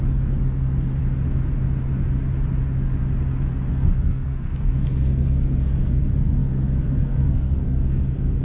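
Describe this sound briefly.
Interior noise of a moving car: a steady low drone of engine and tyre rumble.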